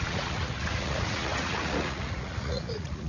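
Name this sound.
waves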